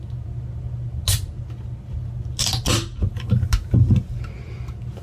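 A carbonated drink can being cracked open by its pull tab: a sharp click about a second in, then a louder pop with a short hiss of escaping gas a little later, followed by a few light clicks.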